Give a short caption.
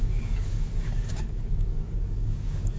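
Steady low rumble of road and tyre noise inside the cabin of an MG5 electric estate car while it is being driven.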